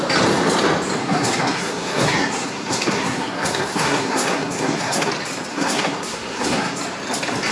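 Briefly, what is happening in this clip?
Press-shop machinery running, including a cradle-type coil decoiler-straightener and NC servo feeder feeding steel strip: a continuous loud mechanical clatter with rapid, closely spaced metallic knocks.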